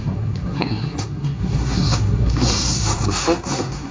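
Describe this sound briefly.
Close-up eating sounds: chewing.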